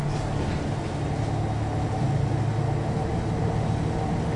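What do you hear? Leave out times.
MAN NL 283 city bus's six-cylinder diesel engine running steadily under load while cruising at motorway speed, with a constant engine drone and road noise that shifts only slightly in pitch.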